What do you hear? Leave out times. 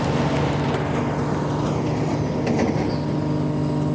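Small blimp's engines and ducted propellers running with a steady, even drone during the takeoff sequence.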